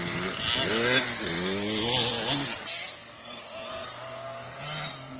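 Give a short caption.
KTM 65 two-stroke youth motocross bike revving hard, its engine pitch rising and falling as the rider works the throttle and gears.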